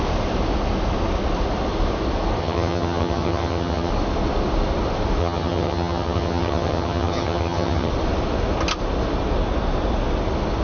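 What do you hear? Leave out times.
Steady rushing noise of airflow and engines inside an Airbus A300-600 airliner's cockpit in flight.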